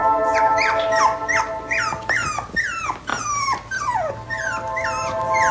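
27-day-old Miniature Australian Cattle Dog puppies whimpering and yipping, a quick run of short high cries that slide down in pitch, about three a second.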